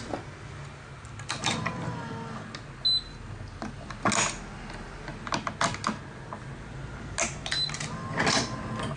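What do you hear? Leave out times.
A badminton racket being strung by hand, the cross string woven through the mains.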